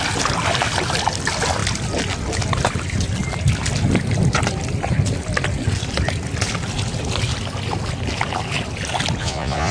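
Barefoot footsteps splashing through shallow water and then squelching through wet mud, with water dripping from a wet cast net; a string of small, irregular wet clicks and squishes.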